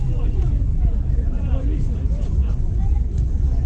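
People's voices talking over one another, over a steady low rumble.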